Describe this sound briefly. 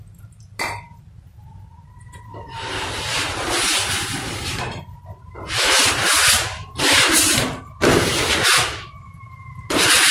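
Aerosol spray paint can spraying onto canvas.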